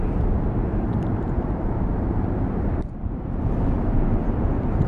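Wind buffeting the action camera's microphone: a steady low rumble and hiss that dips briefly about three seconds in.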